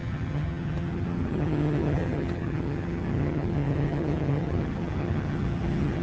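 Caterham Seven engine revving as the car pulls away, its pitch rising and falling several times, with street traffic behind.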